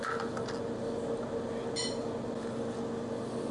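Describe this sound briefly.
Small clicks and taps of a laptop motherboard and its metal and plastic parts being handled and fitted into the chassis.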